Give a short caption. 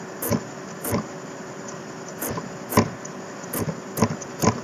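About a dozen faint, short clicks at irregular intervals, some in quick pairs, as moves are stepped through on a computer chess board, over a faint steady hum.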